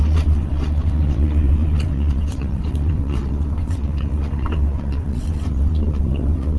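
A person chewing and biting into fried cheese sticks, with many small, faint mouth clicks, over a steady low hum inside a car cabin.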